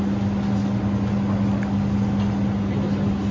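A steady low machine hum with a constant droning tone, unchanging throughout.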